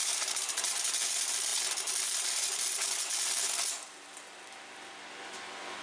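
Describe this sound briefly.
Chicago Electric 125-amp flux-core wire-feed welder arc crackling while tack-welding steel rod.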